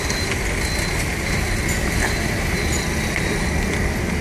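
Steady low rumble of background noise, with a few faint clicks of hands working the fittings inside a scooter's speedometer housing.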